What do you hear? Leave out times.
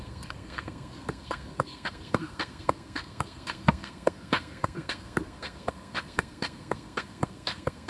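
A football being juggled by foot in freestyle practice.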